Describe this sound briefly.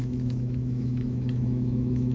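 Boat motor running with a steady, loud low hum, with a few faint clicks over it.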